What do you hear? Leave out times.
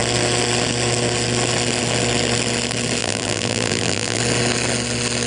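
High-voltage electric arc burning into pumpkin skin.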